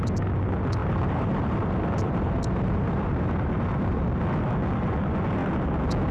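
Dubai Fountain's water jets shooting up and splashing into the lake: a steady, loud, distorted rumble that overloads the microphone, with a few faint clicks.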